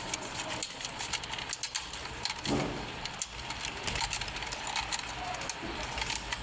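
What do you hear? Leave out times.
Plastic clicks and light rattling from the removed central dashboard air vent assembly of a BMW 5 Series F10 being handled. Sharp clicks come at scattered moments.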